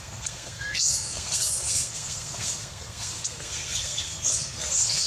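Baby long-tailed macaque giving short high-pitched squeaks: one loud rising squeal about half a second in, then a cluster of brief calls near the end. A steady low rumble runs underneath.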